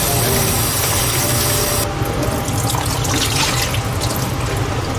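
Kitchen tap running onto honeycomb tripe in a plastic colander over a stainless steel sink, shut off sharply about two seconds in. After that, scattered splashing and trickling as water drains out of the tipped colander.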